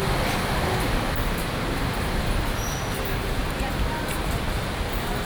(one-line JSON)
{"title": "Guangming St., Xindian Dist., New Taipei City - Walking on the road", "date": "2015-07-25 18:04:00", "description": "From the main road to the small street, Various shops, traffic sound", "latitude": "24.96", "longitude": "121.54", "altitude": "29", "timezone": "Asia/Taipei"}